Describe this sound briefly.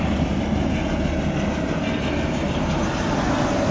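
Diesel engines of asphalt-paving machinery (a Vögele paver, a dump truck and road rollers) running steadily at work.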